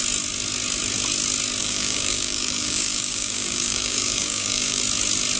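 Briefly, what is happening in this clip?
Elma S10H ultrasonic cleaner running: a steady high hiss of cavitation in the cleaning bath, with a faint low hum beneath it.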